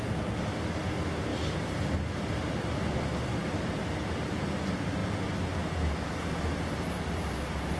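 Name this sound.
bus engine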